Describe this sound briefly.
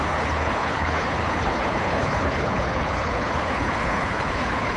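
Steady rush of a swollen, muddy river in spate, with a faint low hum of road traffic underneath.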